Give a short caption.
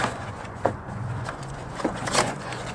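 A long cardboard shipping box being opened by hand: its tabs and flaps pulled loose and folded back and the paper wrapping handled, giving a string of short scrapes, knocks and crackles. A steady low hum runs underneath.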